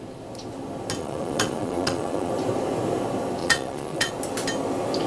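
Hand hammer striking hot steel held over a round hardy tool on the anvil, thinning the ends into a scarf for forge welding: sharp metallic clinks, three about a second in and a few more around four seconds, over a steady background rush.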